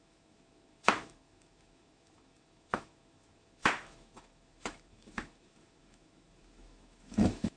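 Metal spoon cutting through a fried egg and Spam slices in a metal lunchbox, striking and scraping the tin's bottom in sharp clinks spaced about a second apart, with two in quick succession near the end.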